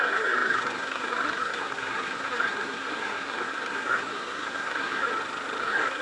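Motorcycle engine running while riding, heard from a helmet-mounted camera together with wind rush. Its pitch wavers, and it eases a little quieter through the middle before picking up again near the end.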